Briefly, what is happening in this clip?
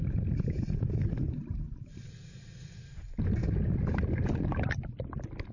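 Scuba diver breathing through a regulator, heard underwater.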